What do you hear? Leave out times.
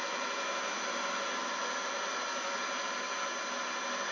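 Harrison M250 metal lathe running at about 160 RPM while a tool turns a steel bar. The sound is a steady machine hum with a whine of several steady tones.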